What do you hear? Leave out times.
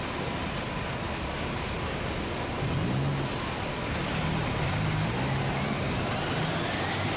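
Street traffic around a Mercedes-Benz Arocs concrete mixer truck running its diesel engine.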